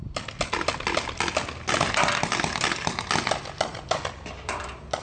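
Paintball markers firing, a rapid, irregular run of sharp pops from several guns that grows denser about one and a half seconds in.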